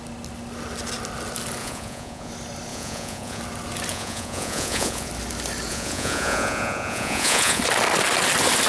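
Handling noise: quiet faint rustling at first, then about seven seconds in, loud scraping and rustling for about three seconds as the camera is moved and brushes against camouflage clothing and grass.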